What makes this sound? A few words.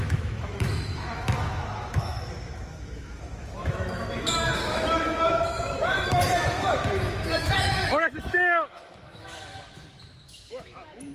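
basketball bounce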